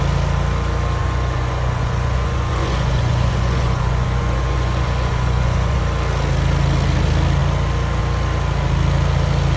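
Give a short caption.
Vermeer stump grinder's engine running steadily as its cutter wheel works a stump.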